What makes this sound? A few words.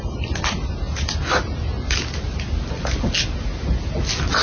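dog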